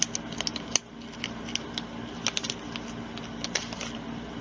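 Scattered light clicks and crinkles of hands handling a small metal ruler and square gauge, over a faint steady hum.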